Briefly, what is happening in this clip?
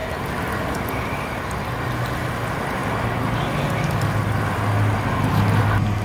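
Butter sizzling as it melts and foams in hot oil in a nonstick frying pan.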